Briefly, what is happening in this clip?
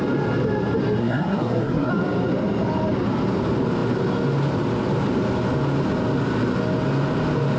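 Steady cockpit noise of a CT-114 Tutor jet trainer in flight, heard inside the canopy: its single J85 turbojet running and air rushing past, with faint wavering whine tones over the roar.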